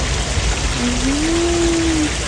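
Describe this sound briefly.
Water from small stone spouts pouring steadily into a pond, splashing and trickling.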